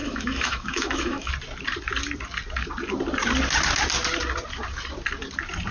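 Domestic pigeons cooing and pecking seeds off concrete, with many small ticks and a short run of louder sharp clicks or flaps a little past halfway.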